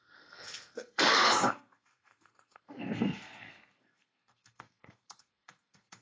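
A person coughs loudly once about a second in, then clears their throat, followed by faint computer keyboard clicks as keys are typed.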